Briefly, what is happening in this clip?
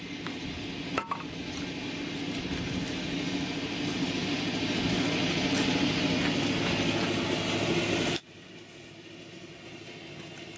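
Steel pincers twisting and snipping binding wire on wooden formwork, with a few light metallic clicks, over a steady motor-like hum that cuts off abruptly several times.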